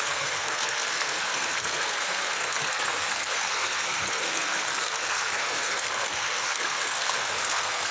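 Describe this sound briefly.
Heavy rain pouring down steadily, splashing on a flooded concrete surface, with rainwater gushing from a drainpipe.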